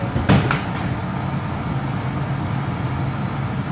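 A sharp knock about half a second in, followed by a lighter click, then a steady low background hum.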